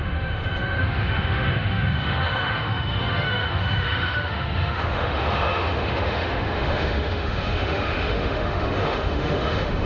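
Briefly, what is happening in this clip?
Boeing 757 jet airliner passing low on landing approach: a steady roar of its turbofan engines with a high whine.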